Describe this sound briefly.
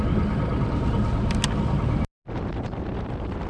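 Boat motor running steadily under way, with a constant hum.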